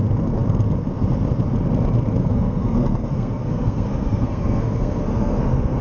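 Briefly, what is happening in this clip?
Steady low rumble of wind on the microphone of a camera moving through traffic, mixed with road and passing-vehicle noise.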